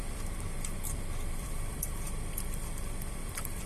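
Steady low rumble inside a car's cabin from the engine idling, with a few faint ticks.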